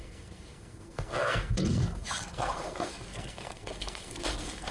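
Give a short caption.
Trading card hobby box being torn open by hand: wrapper and cardboard tearing and crinkling in short bursts.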